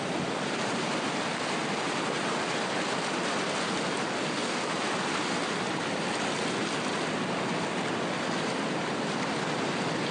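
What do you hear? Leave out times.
Shallow surf washing over a low-tide flat of rocks and seaweed.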